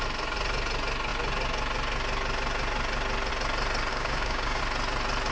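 Mahindra tractor's diesel engine running steadily with an even, fast clatter while the hydraulic loader arm is worked.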